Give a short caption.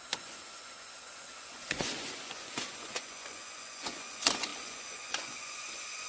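Snapping and rustling of fruit clusters being pulled by hand from a tree's branches: scattered sharp clicks.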